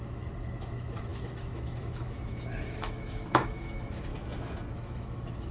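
Steady low hum with faint light ticking, and a single sharp tap from handling on the card table about three seconds in.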